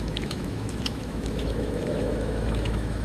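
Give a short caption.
A cat eating tuna close to the microphone: irregular small clicks of chewing and licking, two of them sharper, over a steady low rumble.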